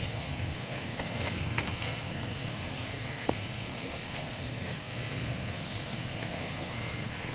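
Steady high-pitched drone of insects, with a brief scuffle right at the start from a red junglefowl rooster struggling in the grass.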